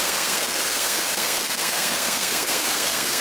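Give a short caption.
Cataract Falls, a waterfall, rushing in a steady hiss of falling water.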